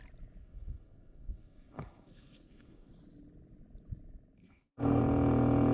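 Insects droning steadily at a high pitch, with a few low knocks. About five seconds in, an abrupt cut brings in the skiff's Suzuki 2.5 hp four-stroke outboard motor running loud and steady under way.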